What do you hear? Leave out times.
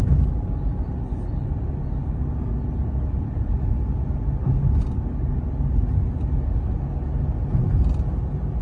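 Fiat Punto 1.2 16V's four-cylinder petrol engine and tyre noise heard from inside the cabin while driving along, a steady low rumble with a few faint clicks.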